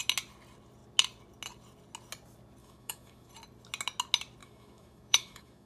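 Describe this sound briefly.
A metal utensil clinking and tapping irregularly against the inside of a glass mason jar as lemongrass blades are pushed down under the oil, with a few short pauses. A faint low hum runs underneath.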